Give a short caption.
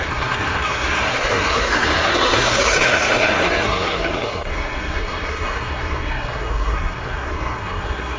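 WPL B16 RC truck's electric motor and gearbox whining steadily as it hauls a heavily loaded trailer.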